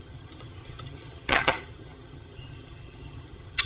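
Pencil lead scratching on paper in two quick strokes about one and a half seconds in, over a steady low hum. A single sharp click near the end.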